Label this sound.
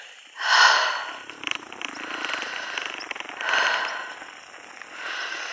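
breathing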